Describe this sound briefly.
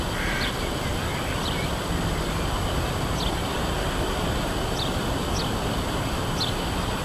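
Outdoor town ambience: a steady background rumble with short, high bird chirps scattered throughout and a few brief, somewhat lower calls.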